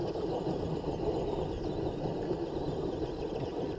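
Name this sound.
RC car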